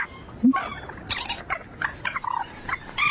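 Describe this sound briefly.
Common moorhen calls looped as a bird-trapping lure: a continuous string of loud, harsh clucking and cackling calls with sharp clicks between them, rising into fuller bouts of calling several times.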